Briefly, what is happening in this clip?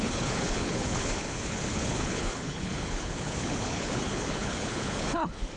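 Ocean surf breaking and washing up the sand, with wind buffeting the microphone.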